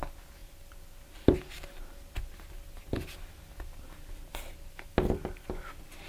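Crochet hook and macrame yarn being worked: soft rustling with scattered light clicks.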